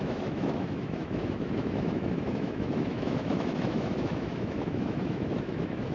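Harley-Davidson Fat Boy ridden at cruising speed: steady wind rush buffeting the camera microphone, over the low running of the V-twin engine.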